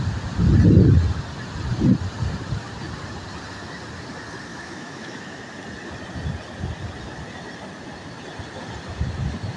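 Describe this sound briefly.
Flash-flood water rushing steadily in a continuous roar. Gusts of wind buffet the microphone in low bursts.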